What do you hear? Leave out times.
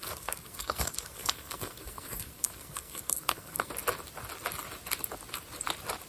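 Guinea pigs eating dry pellets from a bowl: a faint, irregular run of small crunches and clicks as they chew.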